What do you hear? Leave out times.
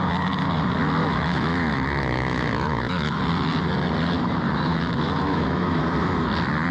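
Racing quad engines, Yamaha YFZ450R single-cylinder four-strokes, revving hard with the pitch rising and falling as they accelerate, shift and back off, several running at once.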